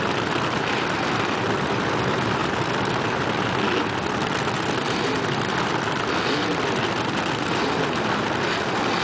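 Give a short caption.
Vintage front-engine dragster engines running loudly in place, cackling at idle on nitromethane fuel.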